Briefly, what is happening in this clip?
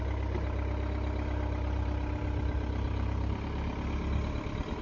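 Linde H25 forklift's engine running steadily as the truck is driven.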